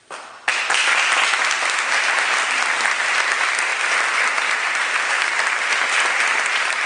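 Audience applauding: a few first claps a moment in, then full, steady applause from just under a second in.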